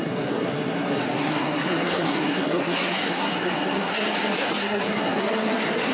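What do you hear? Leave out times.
Vintage 1930s subway train accelerating out of a station past the platform.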